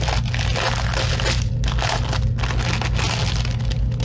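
Thin clear plastic packaging crinkling as hands work a bag of diamond painting drill packets open, a steady run of crackles with a few louder ones about one and two seconds in.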